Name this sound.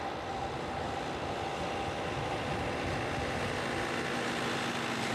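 tractor engine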